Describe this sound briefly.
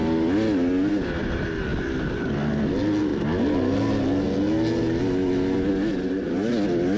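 Dirt bike engine running hard, its pitch climbing and dropping again and again as the throttle is opened and closed.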